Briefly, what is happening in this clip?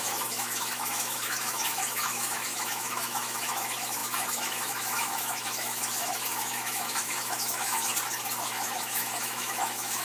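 Steady trickling and splashing of aquarium water with a low steady hum underneath, unchanging throughout.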